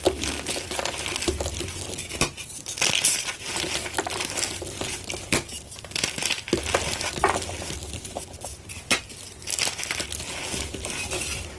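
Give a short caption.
A dried slab of reformed gym chalk crushed and crumbled by hand, with dense crunching and crackling as chunks break apart and powder falls.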